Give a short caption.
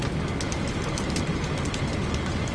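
Wind buffeting the microphone as a steady low rumble over the wash of surf, with scattered faint ticks.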